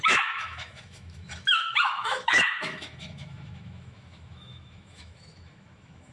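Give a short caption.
Labrador puppy barking in short, high yaps, in three clusters.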